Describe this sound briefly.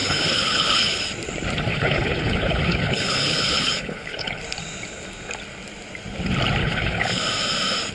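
Scuba regulator breathing underwater: a hissing inhalation.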